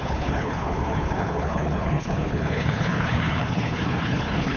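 Canal commuter boat's engine running steadily under way, a low rumble.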